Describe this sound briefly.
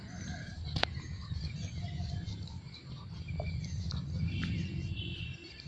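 Birds chirping now and then over a low steady rumble.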